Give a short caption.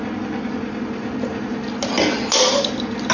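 A man burping after gulping soda from a can, a few short burps over a steady low hum.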